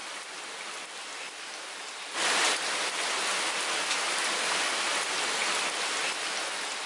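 Steady rain falling. About two and a half seconds in it abruptly becomes louder and brighter, stays steady, then fades out at the very end.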